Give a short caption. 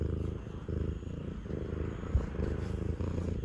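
Ragamuffin cat purring steadily right by the microphone while being stroked.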